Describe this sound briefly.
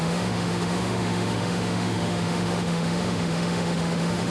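Supercharged big-block V8 funny car engine firing up.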